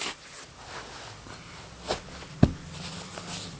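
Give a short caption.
A pair of sneakers being put on and laced up on a carpeted floor: scattered soft knocks, shoe scuffs and lace rustles.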